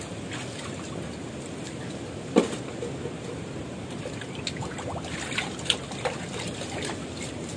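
Water splashing and trickling in a plastic basin as plastic bottles are washed by hand, with scattered clicks and knocks of plastic. The loudest is a sharp knock about two and a half seconds in.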